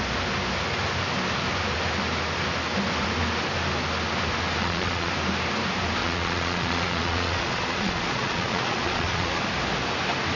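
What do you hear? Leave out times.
Sardine escabeche with squash and cabbage sizzling in a wok: a steady hiss.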